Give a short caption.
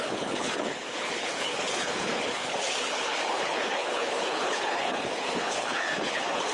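Intermodal container flat wagons of a freight train rolling past at speed. The steady rush of wheels on rail is broken by repeated clicks and clacks as the wheels pass over the track.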